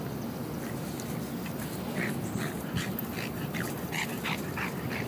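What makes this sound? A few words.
dog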